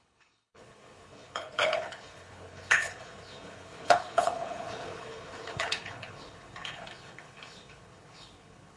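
Hard knocks and clatter of chunks of ginger and garlic cloves dropped into a plastic hand-blender beaker, with a bowl rim knocking against it. There are about half a dozen sharp knocks; the loudest, about three and a half seconds in, rings briefly.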